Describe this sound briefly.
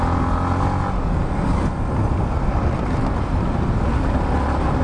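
Yamaha MT-15 motorcycle's single-cylinder engine running at a steady pitch while riding over a rough, broken road, with a continuous rush of wind and road noise.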